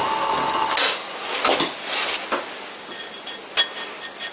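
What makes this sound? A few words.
shop vacuum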